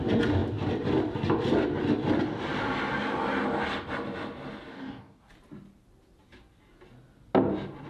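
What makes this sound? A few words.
woodworking tools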